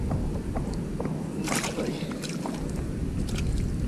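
Shallow lake water sloshing and splashing in short bursts as a hand moves a black bass about in it at the shoreline, over a steady low rumble.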